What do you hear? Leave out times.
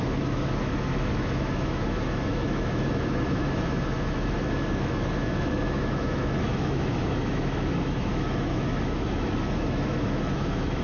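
Helicopter in flight heard from inside the cockpit: the engine and rotor make a loud, steady drone, with a faint high whine that comes and goes.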